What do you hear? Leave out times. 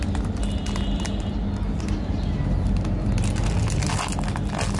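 Lollipop wrapper crinkling as it is handled and torn open.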